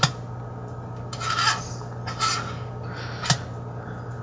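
Dial of a variable autotransformer (variac) turned by hand: several short rasping rubs and a couple of sharp clicks from the knob and its sliding contact, over a steady low hum.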